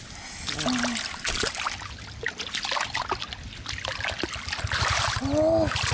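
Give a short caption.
Hands splashing and sloshing through shallow muddy water, in irregular splashes and trickles.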